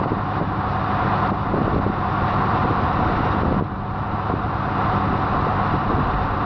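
Steady engine and road noise of a car on the move, with small knocks and rattles throughout.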